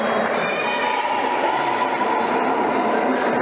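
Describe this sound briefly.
Live sound of an indoor volleyball match in a gym hall: players' voices calling and chattering, with the sharp knocks of the ball being struck and hitting the floor.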